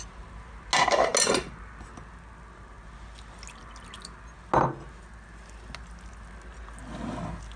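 Clinks of a utensil against a glass mixing bowl: a double clink about a second in and a single sharp one near the middle. Between them, milk is poured into thick cake batter.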